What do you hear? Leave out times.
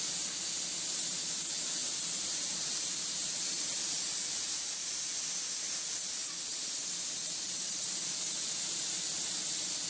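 Steady hiss of a painting robot's compressed-air spray gun coating plastic car bumpers, over a low hum from the paint booth's ventilation. It starts and cuts off abruptly.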